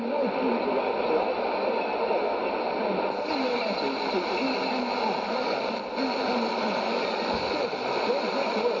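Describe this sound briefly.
Shortwave AM broadcast on 6160 kHz played through a Sony ICF-2001D receiver's speaker: a voice buried in steady static and noise.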